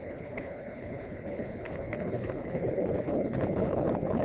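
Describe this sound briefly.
Engine of a wreck-race car running hard as it drives a rough, muddy dirt track, heard from on board with tyre and wind noise and many rattling clicks of gravel and debris hitting the car.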